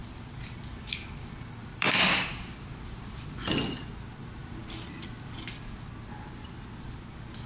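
Dressmaking scissors snipping a few times as a seam allowance is trimmed to an even half centimetre, with two louder rustles of the satin fabric as the garment is handled, about two and three and a half seconds in.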